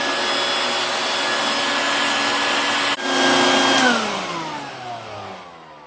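Stinger shop vac running steadily with a turbo brush on its hose. About four seconds in it is switched off, and the motor's whine glides down as it spins to a stop.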